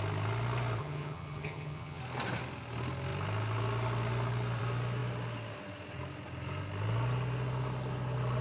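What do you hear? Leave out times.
JCB backhoe loader's diesel engine running as the machine pushes and lifts earth, its low drone stepping up and down in pitch with the throttle and briefly dropping away a few times.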